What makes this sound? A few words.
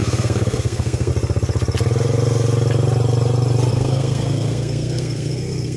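vehicle engine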